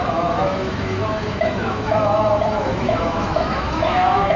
板橋農村公園, Ln., Wufeng Rd., Banqiao Dist. - Temple Ceremonies
Temple Ceremonies
Rode NT4+Zoom H4n